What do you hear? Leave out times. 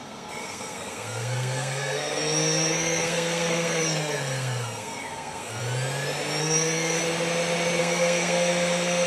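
Clicks and knocks of cables and parts being handled.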